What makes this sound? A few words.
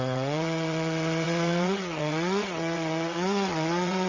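chainsaw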